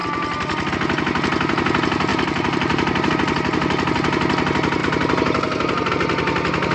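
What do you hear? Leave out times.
Single-cylinder diesel engine of a Kubota two-wheel walking tractor running steadily while pulling a trailer, a fast, even chugging that holds the same pace and level throughout.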